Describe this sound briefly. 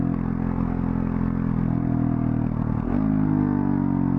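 KTM 690 SMC R single-cylinder engine breathing through an Arrow Thunder slip-on exhaust with its dB killer fitted, under way. The pitch rises and falls with the throttle, dropping suddenly several times at upshifts.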